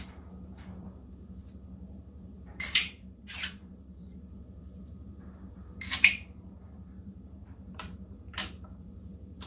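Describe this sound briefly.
Steel parallels and metal blanks clinking and knocking against each other and the steel jaws of a milling-machine vise as they are set up by hand.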